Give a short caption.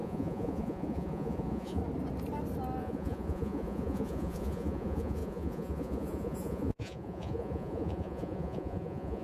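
Steady, loud airliner cabin noise in cruise flight, the rumble of engines and airflow. Faint voices can be heard over it.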